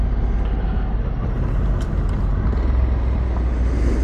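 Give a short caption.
Honda Africa Twin DCT adventure motorcycle pulling away and riding a gravel dirt trail.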